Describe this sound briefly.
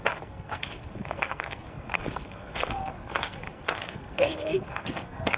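Footsteps crunching on gravel, in irregular short steps.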